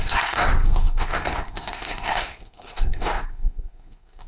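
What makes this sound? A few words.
card pack wrapper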